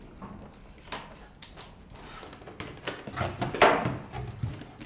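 A large cardboard shipping carton being opened: a few sharp snaps as a utility knife cuts the plastic strapping and tape, then the cardboard flaps are pulled open with loud scraping and flapping, loudest about four seconds in.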